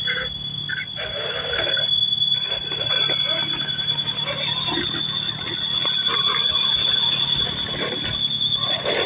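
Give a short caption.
1/12-scale MN99s RC crawler working over dirt and roots: its small electric motor and gears run under a steady high whine.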